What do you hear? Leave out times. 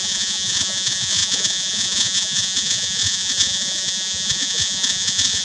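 A steady, loud, high-pitched drone of insects chorusing without a break, with faint low sounds underneath.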